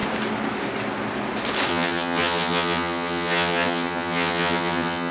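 Clear plastic shrink-wrap crinkling in short bursts as it is peeled off a vinyl LP sleeve, over a faint steady hiss.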